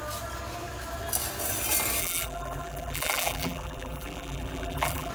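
Pounded jaggery being scooped by hand from a stone mortar into a stainless steel pot: a short scraping rustle, then a sharp clink against the steel pot about three seconds in, and a lighter knock near the end.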